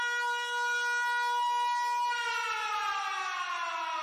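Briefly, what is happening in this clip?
Siren sounding the signal to break the Ramadan fast.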